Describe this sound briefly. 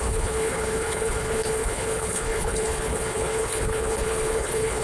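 Close-up eating sounds: chewing, lip smacks and sticky finger sounds from eating saucy fried chicken and rice by hand, heard as scattered small clicks over a steady hum.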